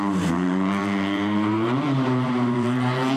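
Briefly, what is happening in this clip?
Peugeot 206 RC's 2.0-litre four-cylinder petrol engine revving hard, its pitch climbing and dropping again and again as it accelerates, shifts and lifts off through a run of corners.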